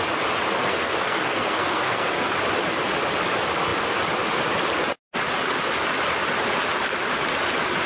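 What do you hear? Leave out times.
Shallow rocky creek rushing steadily over small cascades and boulders.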